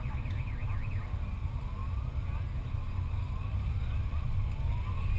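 A siren sounds in the traffic: a quick warbling yelp in the first second, then three slow rising wails. Under it runs the steady low rumble of the car driving.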